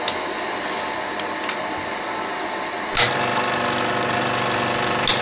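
Revue Lux Sound 550 Super 8 sound projector (built by Eumig): a few faint ticks, then a sharp switch click about three seconds in as its motor starts running with a steady hum. A second sharp click comes near the end while the motor keeps running.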